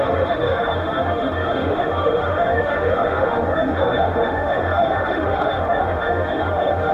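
Diesel engine of a standing passenger train idling: a steady hum with an even low throb several times a second and a thin steady whine above it.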